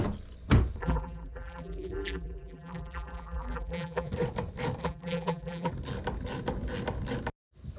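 Hands working a rubber marine exhaust hose and its stainless hose clamps onto a bronze coupler: knocks and rubbing, then a quick run of clicks and scraping in the second half that cuts off suddenly near the end.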